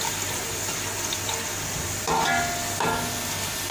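Sliced onions and whole spices sizzling in hot oil in a metal pot as they fry toward golden, while a metal spoon stirs them. From about halfway in, the spoon strikes the pot three times, each knock ringing briefly.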